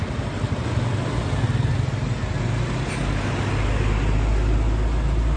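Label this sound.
truck engine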